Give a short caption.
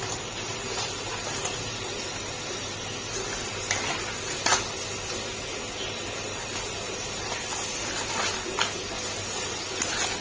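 Cut raw crab pieces being mixed with egg and seasoning by a plastic-gloved hand in a steel bowl, with scattered clacks of shell against the bowl.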